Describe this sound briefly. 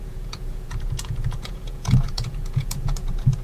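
Typing on a computer keyboard: irregular key clicks, in quick runs, with pauses between them.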